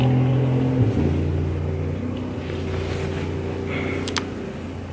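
A low, steady drone of held tones that shifts pitch about a second in and again about two seconds in, slowly fading, with a faint click near the end.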